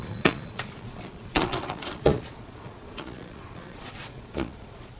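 A few scattered light knocks and clicks, the loudest two about a second and a half and two seconds in, over a faint low hum.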